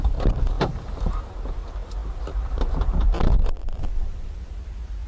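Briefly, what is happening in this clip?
Vehicle interior road rumble, low and steady.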